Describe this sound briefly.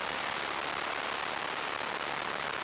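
Align T-Rex 500 electric RC helicopter heard from its own onboard camera: a steady motor and drivetrain whine with rotor noise.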